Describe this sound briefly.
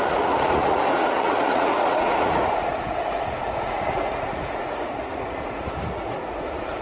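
Steam-hauled passenger train, BR Standard Class 7 'Britannia' Pacific 70000 with its coaches, passing at speed. The noise builds as it approaches, the coach wheels clatter loudly over the rail joints as they go by.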